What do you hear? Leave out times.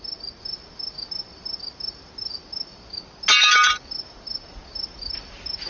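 Crickets chirping in a steady, pulsing high trill over a thin higher whine, with a few faint clicks and knocks.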